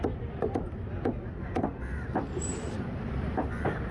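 A knife chopping fish on a wooden block: about eight sharp knocks at uneven intervals, over a steady low traffic rumble.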